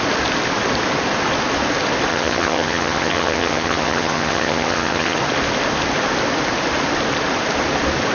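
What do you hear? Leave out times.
Shallow mountain stream running over rocks, a steady, unbroken rush of water.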